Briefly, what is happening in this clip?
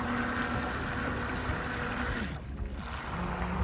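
Brushless direct-drive motor of a Tiger Mini PRO fishing bait boat running on the water.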